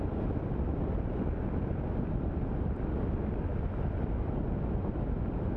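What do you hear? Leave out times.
Steady wind rush over a helmet-mounted microphone on a motorcycle riding at a constant touring speed. The microphone has lost its windsock and has only a makeshift cover, so the wind covers the engine and road noise of the Honda ST1300.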